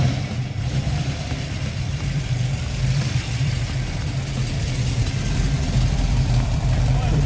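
Classic cars' engines running as the cars roll slowly past at low speed: a steady, deep exhaust rumble that grows slightly louder toward the end.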